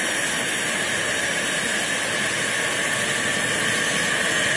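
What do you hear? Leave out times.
Radio-controlled scale helicopter's motor and rotors running up for lift-off: a steady whining hiss that grows slowly louder.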